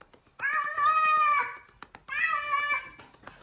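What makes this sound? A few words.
cat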